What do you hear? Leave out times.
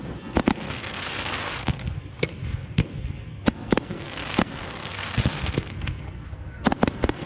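Aerial firework display shells launching and bursting in rapid succession: many sharp bangs, several close together at times, between stretches of hissing noise.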